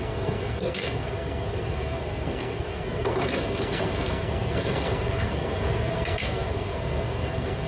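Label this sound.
egg beating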